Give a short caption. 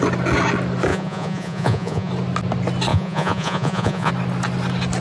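Handling a cardboard jigsaw-puzzle box: light scraping and tapping of its cardboard divider tray and crinkling plastic.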